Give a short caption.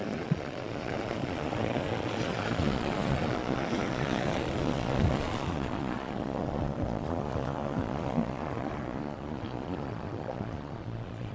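Big tugboat wake waves splashing against a kayak's bow and hull and washing onto the riverbank, with wind buffeting the microphone.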